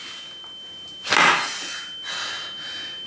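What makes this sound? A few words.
human voice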